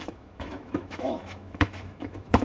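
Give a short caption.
A basketball dribbled on an asphalt driveway.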